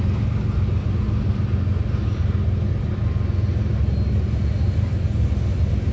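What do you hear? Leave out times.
BNSF freight train passing close by. The diesel-electric locomotives' low engine drone weakens as they pull away, under the steady rumble of the open-top coal cars rolling over the rails.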